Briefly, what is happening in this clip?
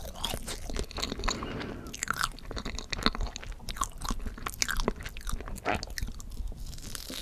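Close-miked chewing of soft chocolate crepe cake, with wet mouth sounds and many sharp little clicks and smacks.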